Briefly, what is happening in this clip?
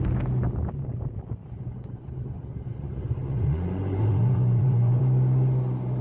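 Sea-Doo watercraft's two-stroke engine running steadily at cruising speed, with the rush of water under the hull.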